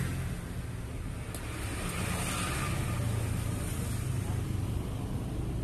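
A motor vehicle's engine running nearby, with a steady low hum that swells louder about two seconds in, as if passing by.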